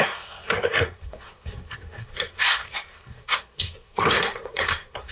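Small precision screwdriver working on the screws of a plastic USB-C laptop dock's casing: irregular clicks, taps and short scrapes of metal on plastic.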